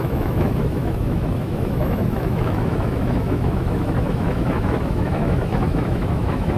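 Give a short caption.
Harley-Davidson Sportster 883's air-cooled V-twin engine running at a steady cruising speed, heard from a helmet-mounted camera over wind and road noise.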